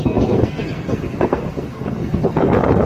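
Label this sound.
wind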